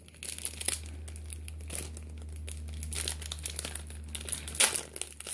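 Shiny trading-card pack wrapper crinkling and tearing as it is pulled open by hand, in irregular crackles with the loudest bursts near the end.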